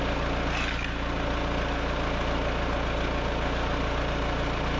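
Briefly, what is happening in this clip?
Forklift engine running steadily.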